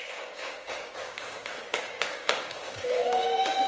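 Sparse, irregular claps and taps from a few people. About three seconds in, a held pitched tone with overtones starts, sliding up and then holding steady.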